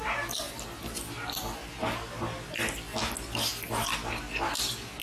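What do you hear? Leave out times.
A man chewing and biting a mouthful of rice and chicken curry, with irregular wet clicks and smacks.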